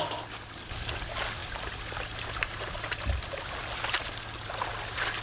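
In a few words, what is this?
water splashing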